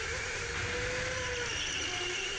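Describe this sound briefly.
Electric go-kart at racing speed, heard from the driver's seat: a motor whine that rises and falls in pitch with speed over steady wind and tyre noise.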